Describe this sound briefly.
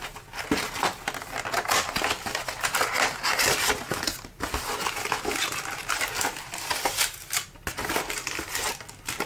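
Trading-card packs and a Panini Prizm mega box being opened by hand: crinkling and tearing of foil wrappers and cardboard, with cards being shuffled and handled.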